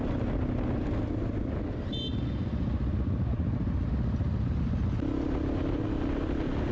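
Motorcycle engine running under way on a dirt road, with steady wind and road rumble on the helmet microphone and the engine pitch shifting as the throttle changes. A brief high beep sounds about one and a half seconds in.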